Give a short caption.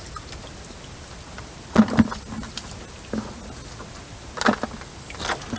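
Scattered rustles and short knocks from a fishing net being worked by hand over a plastic bucket.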